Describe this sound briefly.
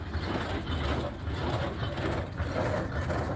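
Welger AP 730 small square baler running off a tractor's PTO, the tractor engine running steadily under a continuous mechanical clatter from the baler's drive.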